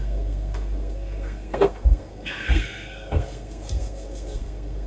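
Kitchen knife slicing a tomato by hand over a cutting board: a few soft knocks and a short scrape around the middle.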